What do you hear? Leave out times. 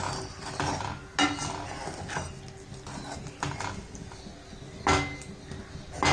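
A spatula stirring diced raw mango in a spiced liquid in a metal pan, scraping and stirring unevenly.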